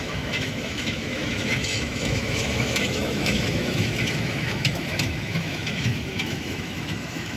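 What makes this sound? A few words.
amusement train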